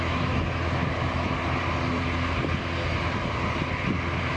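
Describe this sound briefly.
Airbus A321 airliner's jet engines on final approach and landing.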